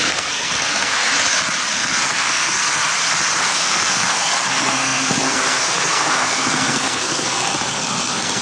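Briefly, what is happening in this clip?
N-gauge model trains, a Kintetsu 23000 series Ise-Shima Liner and an 80000 series Hinotori, running on canted plastic track.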